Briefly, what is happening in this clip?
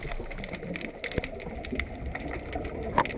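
Underwater sound heard through a camera's waterproof housing: a steady crackle of small clicks over a watery hiss.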